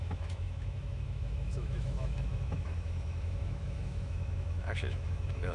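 1962 Ford Galaxie 500's V8 and dual exhaust, heard from inside the cabin, a steady low rumble as the car drives at low speed.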